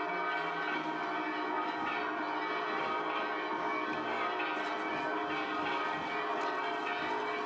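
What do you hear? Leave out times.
Church bells ringing on and on, many overlapping tones at an even loudness.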